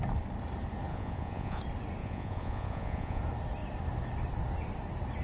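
Steady outdoor background: a high, even insect chorus over a low rumble, with one brief high blip about one and a half seconds in.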